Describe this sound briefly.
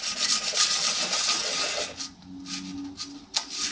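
A small metal ignition-switch contact part rubbed back and forth by hand on a sanding belt, a scratchy abrasive rasping.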